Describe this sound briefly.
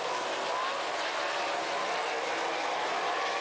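A pack of 360 winged sprint cars racing, their V8 engines loud and continuous. Many engine notes overlap, rising and falling as the cars get on and off the throttle and pass by.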